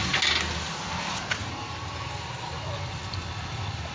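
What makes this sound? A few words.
handling noise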